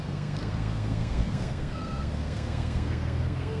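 A car's engine running close by in street traffic, a steady low hum that swells slightly about a second in. A short high beep sounds about halfway through.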